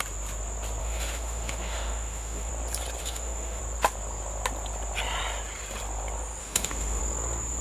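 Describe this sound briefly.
A steady high-pitched insect drone, with scattered sharp knocks and clacks of dry firewood sticks being handled and laid for a small fire.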